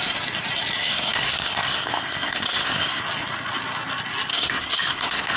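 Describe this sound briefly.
Wooden marble machine running: steel balls click and clink steadily as they ride the rocker-arm lift and roll around and drop through the wooden bowls.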